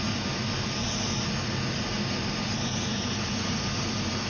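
Hot air rework station blowing a steady hiss of air with a low hum underneath, as a chip is soldered onto a circuit board.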